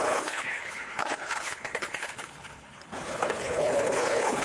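Skateboard wheels rolling over a concrete sidewalk, with a cluster of sharp clacks from the board about a second in. The rolling dips briefly near the middle, then comes back louder.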